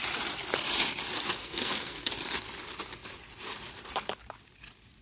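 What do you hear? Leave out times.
Crinkling, crackling rustle of dry material being disturbed.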